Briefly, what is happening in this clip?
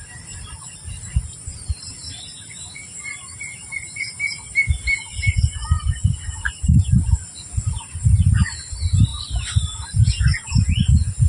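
Small birds chirping and calling, over a steady high hiss.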